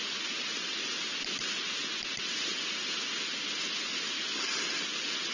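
Steady, even hiss of outdoor background noise on a wildlife camera's microphone, broken about one and a half seconds in by two quick pairs of sharp clicks.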